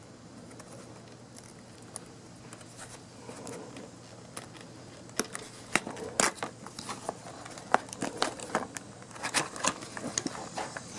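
Paperboard retail box being opened by hand: the flap pried loose and the packaging rustling and crinkling, with scattered sharp crackles that get busier about halfway through.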